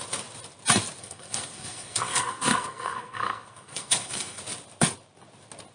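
Shovel digging into forest soil and leaf litter: irregular scrapes and crunches of the blade cutting the earth, with sharper knocks now and then.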